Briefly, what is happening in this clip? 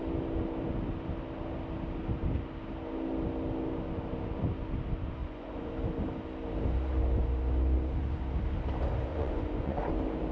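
Jeep engine running steadily at low revs as it crawls up a rocky trail.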